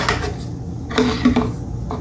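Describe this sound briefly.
Soft, scattered clinks and taps of small objects being handled.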